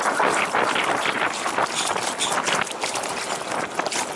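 Water splashing against an inflatable boat and wind on the microphone, sped up by the time lapse into a rapid, irregular patter of small splashes.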